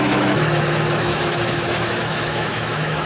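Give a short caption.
Fendt Vario 926 tractor's six-cylinder diesel working hard as it pushes and levels chopped corn silage on the clamp, a steady, heavy engine drone.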